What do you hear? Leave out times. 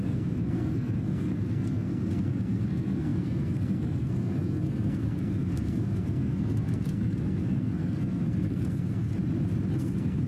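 Cabin noise inside a Boeing 787-9 airliner climbing out after takeoff: a steady, even low rush of its GEnx engines and the airflow over the fuselage, with no change in pitch or level.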